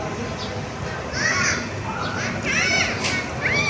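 Outdoor ambience with a low steady background and several short, high calls that rise and fall, starting about a second in and repeating a few times.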